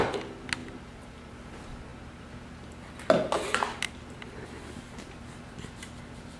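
Small plastic bowls clattering against a glass mixing bowl and a countertop as they are set down and picked up: a couple of sharp knocks at the start and a short cluster of clatters about three seconds in, then quieter handling as dry ingredients are tipped into the bowl.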